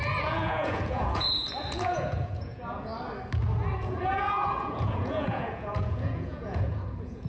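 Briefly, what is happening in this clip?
Indoor volleyball play in a large, echoing gym: the ball is struck and thuds on the hardwood floor, and players' voices call and shout indistinctly. A few brief high squeaks cut through.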